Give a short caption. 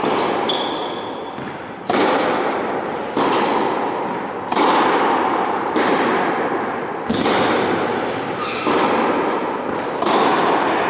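Tennis rally.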